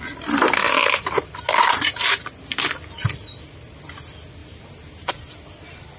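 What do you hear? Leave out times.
Steady high chirring of insects, likely crickets, all the way through.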